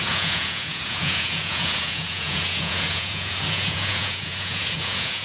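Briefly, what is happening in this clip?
Steam locomotive standing with a low steady rumble.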